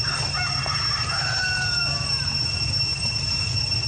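A rooster crowing once, a call of about two seconds that ends in a long held note falling slightly at the close, over a steady high drone of insects.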